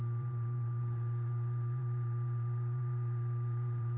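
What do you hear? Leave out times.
RC plane's motor and propeller running at a steady throttle, a loud, low, unchanging drone with a few fainter higher tones above it.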